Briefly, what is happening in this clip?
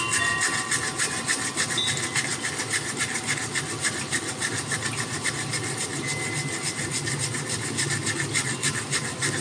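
Sandpaper rubbed by hand over the bare wood of a forest red gum didgeridoo in quick, even back-and-forth strokes.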